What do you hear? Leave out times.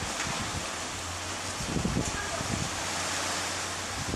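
Outdoor ambience of wind gusting on the microphone over a steady hiss, with indistinct voices in the background.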